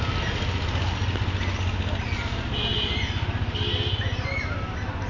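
Small birds chirping in short high calls, two brighter ones about two and a half and three and a half seconds in, over a steady low rumble.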